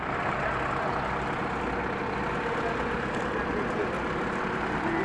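Fire engine's engine running steadily, its pump feeding a hose line. Voices come in faintly over it in the last two seconds.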